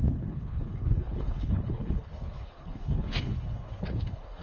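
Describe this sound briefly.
Wind buffeting the microphone in a low, gusting rumble that rises and falls.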